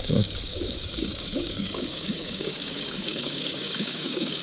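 Water gushing from an outlet into a pond, splashing and gurgling steadily, with a run of short, high chirps over it, about three or four a second.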